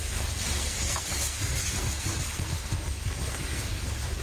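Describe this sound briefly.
Coal hopper cars of a freight train rolling past close by: a steady, heavy rumble of steel wheels on the rails, with a few faint clicks.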